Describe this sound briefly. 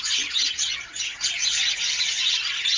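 A flock of budgerigars chattering: many rapid, overlapping chirps and squawks that keep up without a break.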